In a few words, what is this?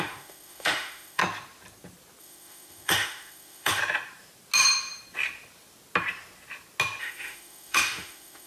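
spoon and bowl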